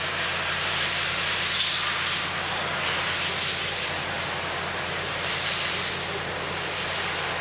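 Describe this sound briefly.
BELAZ mining dump truck's large diesel engine idling steadily, with a steady high hiss over it and a few faint knocks.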